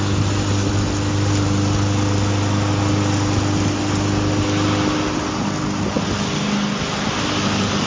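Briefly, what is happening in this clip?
Honda walk-behind lawn mower's single-cylinder four-stroke engine running steadily while cutting grass, its hum swelling and fading as the mower moves toward and away across the lawn.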